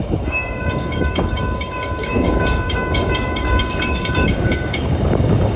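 Railroad crossing warning bell ringing with quick, even strikes while the gate arms go up after the train has cleared, then stopping about four and a half seconds in. A low steady rumble runs underneath.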